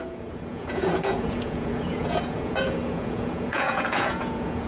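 Metal hand tools and a stainless steel bowl clinking and knocking against a steel workbench: a handful of separate metallic clinks, the loudest nearly four seconds in.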